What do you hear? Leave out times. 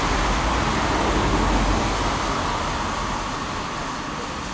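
Road traffic noise on a wet street.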